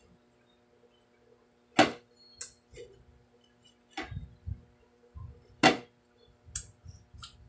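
A ceramic plate knocking against a wooden table as a banana on it is bitten without hands. Two sharp knocks, about one and a half seconds in and about five and a half seconds in, with softer clicks and clinks between.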